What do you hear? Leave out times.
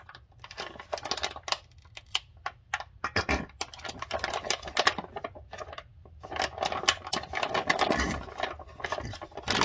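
Plastic gear-oil pouch crinkling and crackling as it is squeezed and rolled up by gloved hands to push oil into a differential's fill hole.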